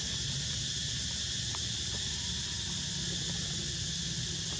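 Steady high-pitched insect chorus, with a low rumble underneath and a few faint clicks.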